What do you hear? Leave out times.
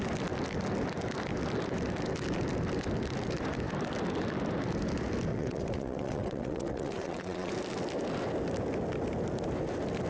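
Triumph Sprint ST 1050 inline three-cylinder engine running steadily at road speed under heavy wind rush over the microphone.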